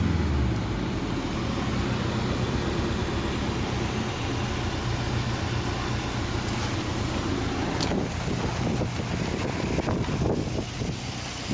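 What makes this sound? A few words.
car engine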